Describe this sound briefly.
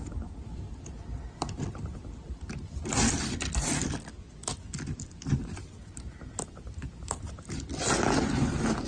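Dry, brittle soap chips crunching and rustling as hands crush and rake through a pile of them.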